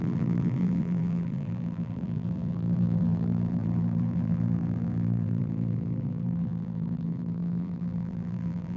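Lamborghini Aventador V12 engines running at low speed as a line of Aventadors crawls past, a loud, steady low drone that shifts slightly in pitch about two to three seconds in.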